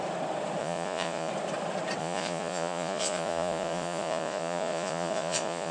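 Steady mechanical hum with a few faint, short clicks and knocks scattered through it, as the diesel particulate filter is worked up and out of the engine bay.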